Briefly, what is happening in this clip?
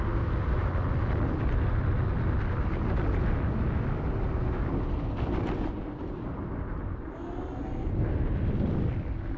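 Wind buffeting the helmet-chin microphone and tyre rumble from a Dualtron Thunder electric scooter riding along.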